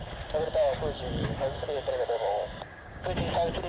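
Air-band radio chatter, tower or pilot voice transmissions heard through a receiver's speaker, in two spells of talk, with faint jet engine rumble underneath.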